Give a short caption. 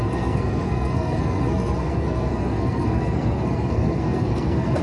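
Steady engine and road noise of a vehicle cruising along a paved highway, heard from inside the cabin.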